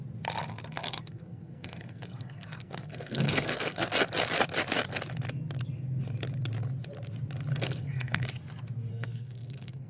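Plastic candy packet crinkling and being torn open, loudest about three and a half seconds in, over a steady low hum.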